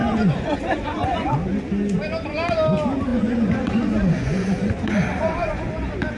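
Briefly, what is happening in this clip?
Men's voices calling out and talking on and off during an outdoor pickup basketball game, with scattered sharp thuds from the ball bouncing on the asphalt court.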